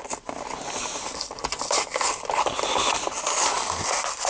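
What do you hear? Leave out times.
Plastic blister pack being pried open by hand and its card backing peeled away: irregular crackling of the plastic and tearing of cardboard.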